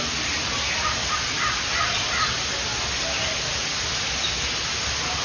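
Birds calling: a quick run of short chirps in the first half, then a few scattered calls, over a steady rushing haze from the aviary's waterfall.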